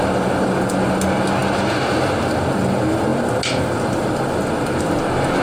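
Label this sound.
room tone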